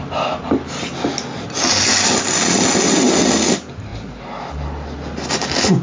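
Instant ramen noodles (Samyang ramyun) being slurped up from chopsticks: one long, loud slurp about one and a half seconds in, lasting about two seconds, then a shorter slurp near the end.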